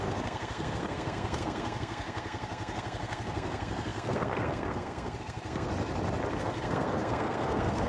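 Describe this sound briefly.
Motorcycle engine running steadily while riding.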